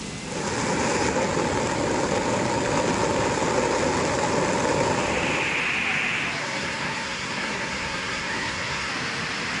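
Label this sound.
rain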